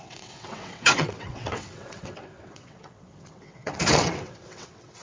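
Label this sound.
storm door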